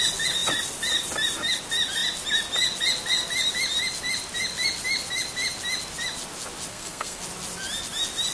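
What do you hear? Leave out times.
Common kestrel calling: three long series of rapid, evenly repeated high notes.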